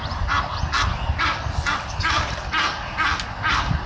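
A bird giving a run of short, repeated calls, about two or three a second.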